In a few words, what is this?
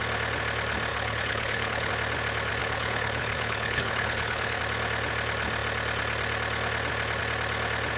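tractor engine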